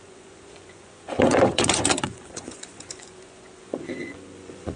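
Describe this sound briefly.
Handheld wire crimper and pump wires being worked while butt connectors are crimped onto the wire ends.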